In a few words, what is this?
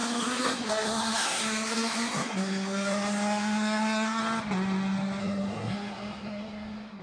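rally car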